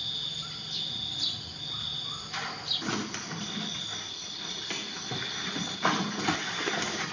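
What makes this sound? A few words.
kitten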